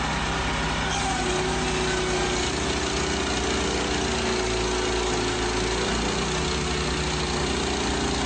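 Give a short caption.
Wood-Mizer LX25 portable band sawmill running, its engine and band blade working steadily through a log.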